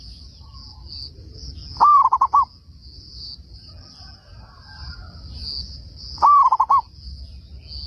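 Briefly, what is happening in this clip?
Zebra dove cooing.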